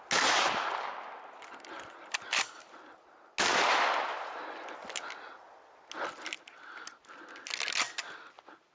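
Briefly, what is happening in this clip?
Three shots from a Browning Auto-5 semi-automatic shotgun.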